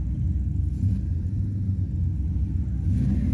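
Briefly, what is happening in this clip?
A car engine running with a deep, steady rumble.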